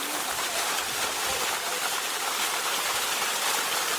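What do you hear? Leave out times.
Water gushing steadily out of a pipe outlet and splashing over rocks into a channel, a loud, even rush.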